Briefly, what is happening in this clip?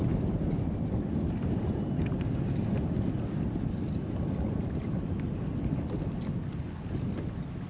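Steady wind noise buffeting the microphone over choppy open water.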